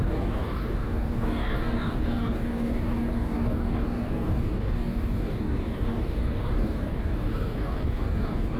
Taipei Main Station - Platform
On the platform waiting for the train, Sony PCM D50 + Soundman OKM II